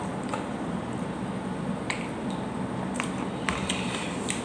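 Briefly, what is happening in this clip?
Scattered small clicks and taps of a metal spoon working in a cup of instant noodles, with soft eating sounds, over a steady low hum.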